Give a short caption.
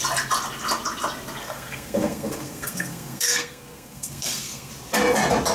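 Crockery clinking and knocking as a mug and a clay teapot are handled and set down on a table, in a string of separate clatters.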